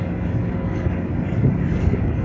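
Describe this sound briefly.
Old Niederfinow boat lift's drive machinery running while the trough moves, a steady mechanical hum with a few faint constant tones.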